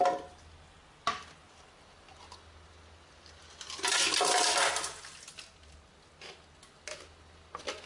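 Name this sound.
water pouring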